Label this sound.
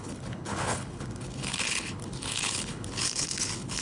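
fried flattened rice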